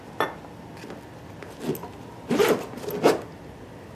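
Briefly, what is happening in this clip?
A black backpack being handled and opened: a string of short clinks and rustles.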